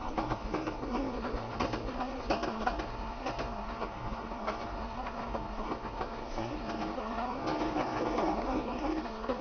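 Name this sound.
train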